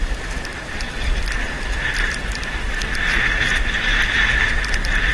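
Skis sliding through snow, a hiss that swells about one and a half seconds in and is strongest in the second half, with a few faint clicks over a steady low rumble.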